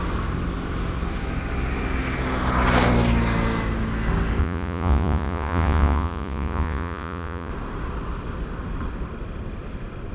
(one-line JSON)
{"title": "台中都會公園, Taichung City - city ambient", "date": "2017-10-09 19:47:00", "description": "Insects sound, Traffic sound, City environment sound, Firecrackers and fireworks, Binaural recordings, Sony PCM D100+ Soundman OKM II", "latitude": "24.21", "longitude": "120.60", "altitude": "296", "timezone": "Asia/Taipei"}